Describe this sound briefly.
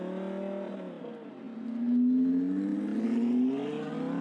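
V10 supercar engines, an Audi R8 V10 Plus and Lamborghini Gallardo and Huracán Spyders, accelerating hard. The pitch climbs and drops several times as the gearbox upshifts quickly.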